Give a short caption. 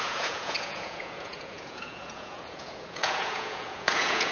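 Badminton racket hitting a shuttlecock in a large hall.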